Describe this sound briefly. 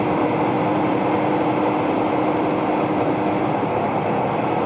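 City bus running on the road, heard from inside the cabin.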